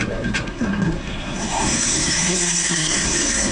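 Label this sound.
rotary tool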